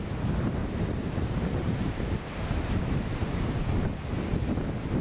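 Storm waves breaking and churning on a lake beach, with strong wind buffeting the microphone in a steady, dense rush.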